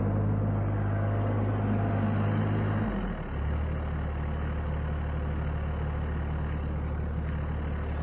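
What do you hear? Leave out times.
Mini excavator's diesel engine running steadily while the machine turns round on its tracks, the machine still cold.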